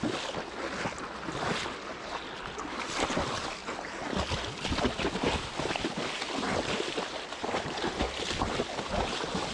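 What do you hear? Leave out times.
Fast-flowing river rushing.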